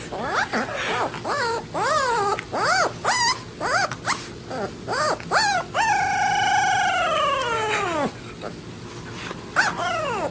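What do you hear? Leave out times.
Puppy howling: a long falling howl.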